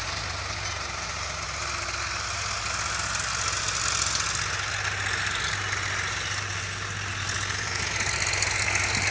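Diesel tractor engine running steadily under load as it pulls a cultivator through the soil, a low, even drone.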